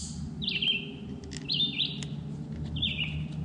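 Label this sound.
bird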